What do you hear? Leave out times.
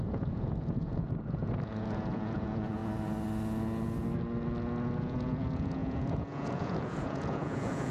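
Rotax kart's two-stroke engine running hard on track, its note climbing steadily as it accelerates.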